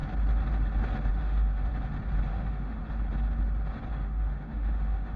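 Car driving along a road: steady road and engine noise with a strong, unsteady low rumble.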